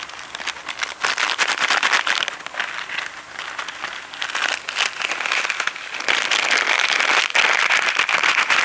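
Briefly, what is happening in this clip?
Plastic cereal packets crinkling while crushed Froot Loops and Frosties are shaken out of them and patter onto asphalt, a dense crackle of crumbs and wrapper rustle that swells louder in stretches.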